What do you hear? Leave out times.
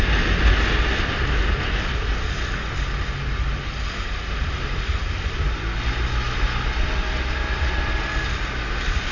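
Strong wind buffeting the microphone in a steady low rumble, over water rushing and splashing as a small sailing dinghy planes through choppy water in gale-force wind.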